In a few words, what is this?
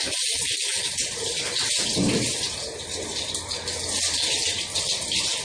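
water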